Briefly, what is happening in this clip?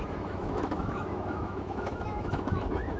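Ride-on miniature train running along its track: a steady rumble with scattered sharp clicks from the wheels and rails.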